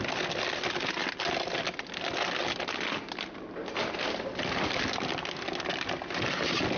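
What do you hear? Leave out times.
Plastic food wrappers and cardboard boxes crinkling and rustling as gloved hands rummage through a wheelie bin and lift packs out, with a few sharper knocks.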